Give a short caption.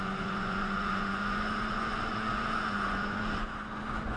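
Jet ski engine running at speed with a steady note over the rush of water and wind.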